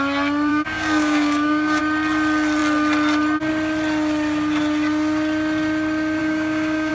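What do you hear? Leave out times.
A loud, steady mechanical drone, like a motor or engine running.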